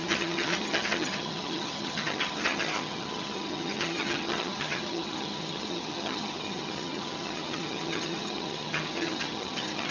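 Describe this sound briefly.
RepRap Huxley 3D printer printing.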